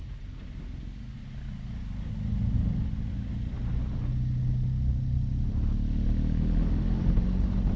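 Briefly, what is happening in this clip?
Motorcycle engine running on the move, with wind noise.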